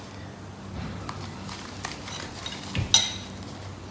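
Coconut sugar poured from a paper bag into a metal measuring cup, quiet, with a few light clinks and one sharper clink of metal about three seconds in.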